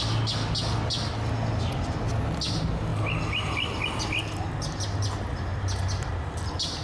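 Small birds chirping with short, high calls scattered throughout, and a quick run of about five chirps a little over two and a half seconds in, over a low steady hum.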